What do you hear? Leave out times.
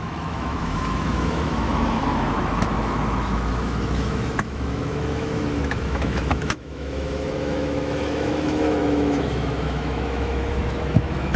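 Hands shifting and pressing a molded rubber Toyota RAV4 cargo liner into place on the cargo floor: scattered light taps and rubbery rustles over a steady low hum.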